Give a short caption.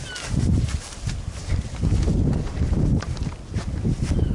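Irregular footsteps crunching through grass and brush, with wind rumbling on the microphone.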